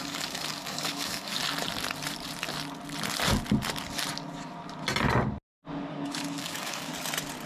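Aluminium foil crinkling and crackling as a foil-wrapped burrito is handled and cut through, with two louder crunches about three and five seconds in. The sound drops out for a moment shortly after the second crunch.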